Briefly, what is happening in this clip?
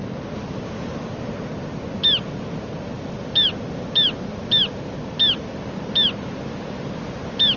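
Ruddy turnstones giving short, high single calls.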